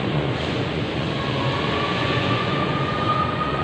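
Steady background noise with no speech: an even hiss and rumble, with a faint thin tone rising slightly in the second half.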